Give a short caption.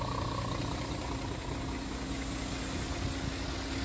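Scania R480's straight-six diesel engine idling steadily.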